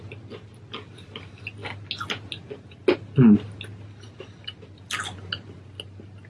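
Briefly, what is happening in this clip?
Close-up chewing of a bite of crispy thin-crust pepperoni pizza: a run of irregular crunches as the crust breaks up.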